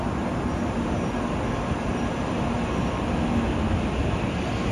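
A 500 series Shinkansen train running on the tracks some way off, a steady rumbling rush with a faint low hum and no sudden changes.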